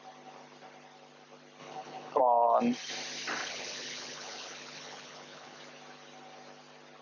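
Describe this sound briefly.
Steady background hum made of several fixed low tones with a faint high whine above them.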